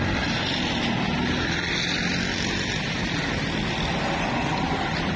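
Steady road-traffic noise, with car and motorcycle engines running and an even rushing hiss over a low rumble.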